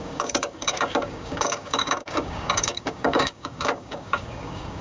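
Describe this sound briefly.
Adjustable crescent wrench clinking on the steel fitting of a power steering pressure hose at the pump as the fitting is tightened: a series of light metallic clicks in small clusters.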